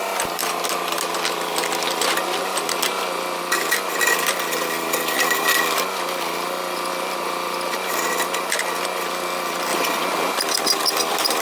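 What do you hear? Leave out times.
Mini excavator engine running steadily under hydraulic load while its bucket tooth scrapes and digs through gravel and stony soil.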